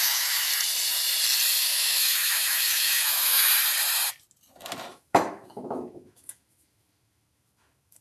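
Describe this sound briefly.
Aerosol engine degreaser sprayed onto the metal parts of a hand plane in a plastic tub: a few short spurts.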